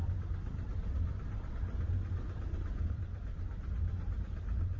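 A river boat's diesel engine idling with a steady low rumble that swells and eases unevenly.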